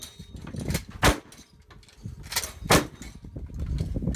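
Three gunshots in a cowboy action shooting stage: one about a second in, then two in quick succession near the middle.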